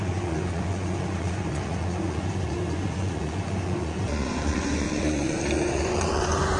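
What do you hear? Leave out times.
Massey Ferguson 5S.145 tractor engine running steadily as it pulls a small square baler through straw.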